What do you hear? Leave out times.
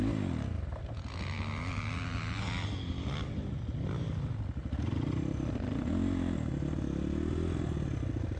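Enduro dirt bike engine revving up and down over and over as it is ridden, its pitch rising and falling with each throttle change.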